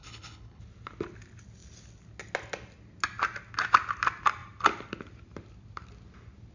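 A red rainbow-shaped hard plastic case being handled and opened: a scratchy rustle, then a quick run of sharp plastic clicks and rattles about halfway through, and a few single clicks near the end.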